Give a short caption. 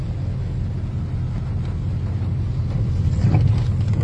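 Rain on a car's windshield and body heard from inside the cabin over a steady low rumble.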